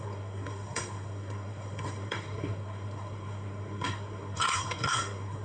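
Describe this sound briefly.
Aluminium Prestige pressure cooker being opened after its steam has been let out: scattered metal clicks from its weight and lid.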